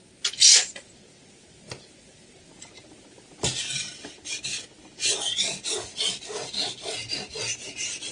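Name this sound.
knife sharpener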